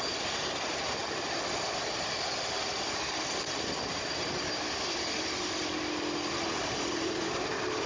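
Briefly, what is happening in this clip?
Jet engines of a Boeing 787 taxiing across the airfield, a steady rushing hum mixed with road traffic.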